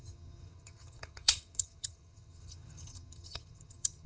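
Pens and paper being handled on a desk: a few sharp clicks and light rustles as a pen is put down and supplies are moved, over a faint steady low hum.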